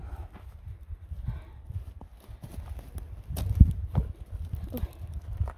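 Footsteps and handling noise on gravelly forest floor covered in pine needles: scattered crunches and knocks over a steady low rumble, with a short cluster of sharper knocks about three and a half seconds in.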